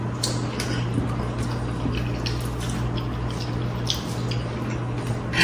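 Knife and fork clinking and scraping on a plate as crab legs are cut apart and eaten: scattered light taps and clicks, with a louder clatter about five and a half seconds in. A steady low hum runs underneath.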